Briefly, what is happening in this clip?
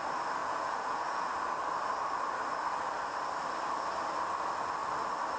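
Inside a Siemens S200 (LRV4) light-rail car running at speed through the Twin Peaks Tunnel: a steady, loud rolling noise of wheels on rail, with a faint high whine above it.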